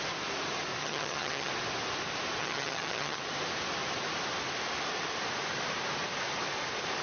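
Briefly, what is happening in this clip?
A rocky mountain river rushing and cascading over boulders.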